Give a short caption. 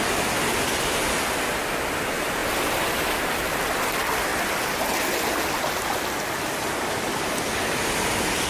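Sea waves breaking against a rocky shore: a continuous rush of surf and spray that surges louder a few times.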